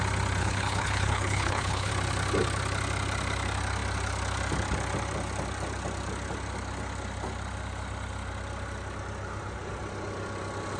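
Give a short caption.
Ford 7840 SLE tractor's turbocharged six-cylinder diesel idling steadily.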